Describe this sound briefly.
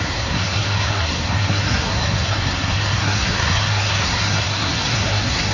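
Norfolk Southern diesel freight locomotives approaching with a steady, low, pulsing engine rumble.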